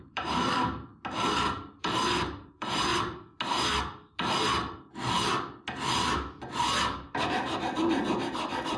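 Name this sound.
hand file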